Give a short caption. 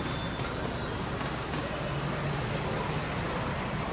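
Ride-on miniature railway train running along its track: a steady rumble and clatter of the carriage wheels on the rails, heard from aboard the train.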